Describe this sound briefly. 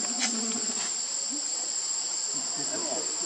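Steady high-pitched insect chorus droning without a break.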